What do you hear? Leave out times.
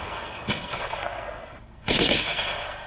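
Gunfire.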